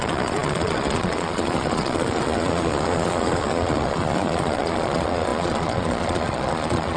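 Large-scale model steam train running along the track: a steady mechanical rolling clatter.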